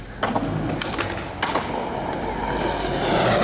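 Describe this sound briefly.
Skateboard on asphalt: urethane wheels rolling with a rough hiss, broken by several sharp clacks of the deck popping and landing.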